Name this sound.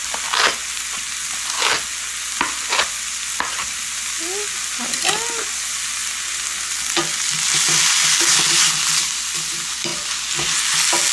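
frying food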